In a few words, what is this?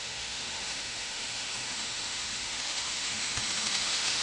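model train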